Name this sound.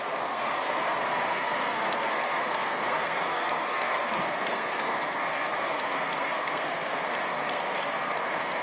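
applause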